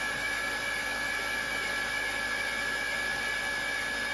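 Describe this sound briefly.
Line boring machine running steadily, its boring bar turning in the steel bore and taking a fine cut with an insert tool.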